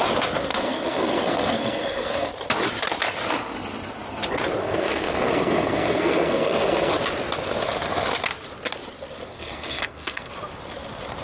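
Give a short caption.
Skateboard wheels rolling over rough asphalt, a rush that swells and fades, broken by sharp clacks of the board popping and landing. The sound drops out briefly a few times.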